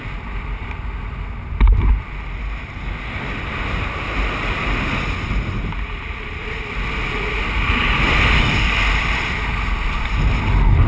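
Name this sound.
wind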